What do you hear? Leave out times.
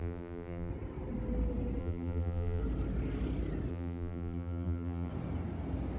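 Street traffic with a steady low rumble.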